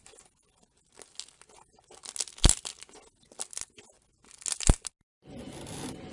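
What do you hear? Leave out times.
Fluffy slime stretched and squeezed by hand, crackling and tearing.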